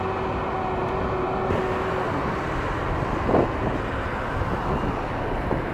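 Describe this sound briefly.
John Deere wheel loader's diesel engine running as it drives across the yard, over a steady traffic hum.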